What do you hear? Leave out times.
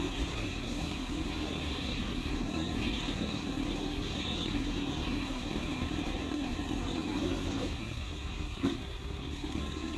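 Dirt bike engine pulling steadily at speed, heard from the bike with wind noise on the microphone.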